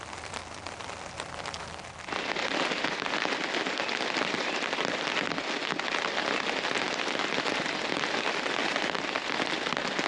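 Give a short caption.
Rain pattering on a tarp overhead.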